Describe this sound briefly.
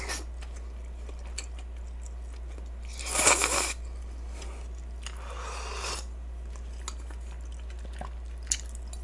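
Close-up chewing and crunching of yeolmu naengmyeon, cold buckwheat noodles with crunchy young radish kimchi.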